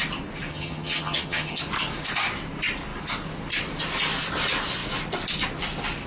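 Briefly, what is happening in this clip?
Eating sounds of fried chicken being bitten and chewed.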